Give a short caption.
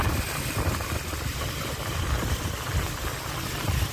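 Motorbike engine running while riding along a road, with a steady low rumble of engine and road noise.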